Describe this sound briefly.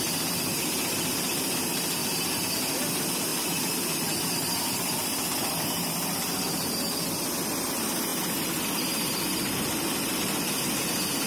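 Tractor engine running steadily under load, driving a cotton ginning machine through its PTO shaft and belt-driven pulleys.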